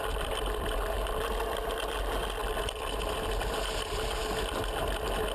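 Mountain bike riding a rough trail, heard through a handlebar-mounted GoPro: a steady rush with many small clicks and rattles from the bike's vibration over rocks and roots.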